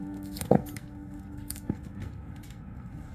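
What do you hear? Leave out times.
Dog gnawing a partly frozen raw deer rib rack, with a few sharp cracks of teeth on bone.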